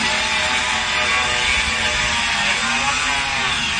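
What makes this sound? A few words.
motor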